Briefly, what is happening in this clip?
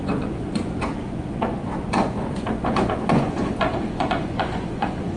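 Irregular small clicks and ticks of a hand screwdriver turning screws into the wall-mount bracket on the back of a flat-screen TV.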